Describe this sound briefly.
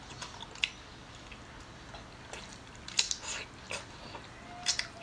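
Close-miked chewing of a cooked octopus coated in chili oil: wet mouth clicks and smacks coming in irregular clusters as the rubbery flesh is bitten and chewed.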